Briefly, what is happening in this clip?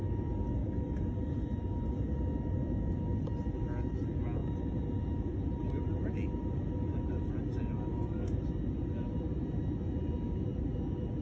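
Steady, loud cabin noise of an airliner climbing after takeoff: engine and airflow roar heard from inside the cabin, with a faint steady whine over it.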